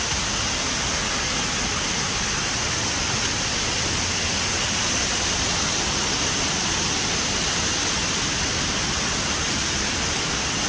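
River water rushing over rocky rapids: a steady, even hiss.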